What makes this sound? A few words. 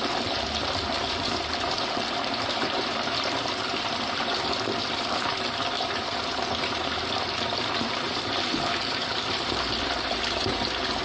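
frying chicken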